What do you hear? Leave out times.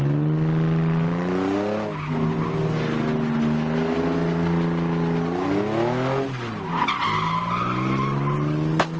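Drift cars sliding: engines revving hard up and down with tyres squealing.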